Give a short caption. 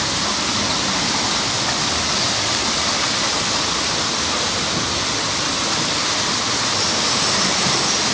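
Fast-flowing floodwater rushing past in a swollen river.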